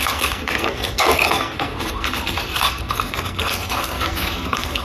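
A small cardboard box being opened and handled: irregular clicks, taps and scrapes of long fingernails on the cardboard, the loudest about one and a half seconds in.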